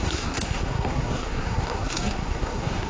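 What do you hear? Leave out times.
Steady low rumble of wind on the camcorder microphone, with a handful of short clicks and scrapes scattered through it.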